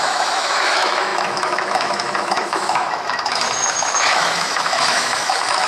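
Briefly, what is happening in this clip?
Fire-and-water volcano show: gas flame jets and fountain plumes making a loud, steady rushing noise with dense crackle.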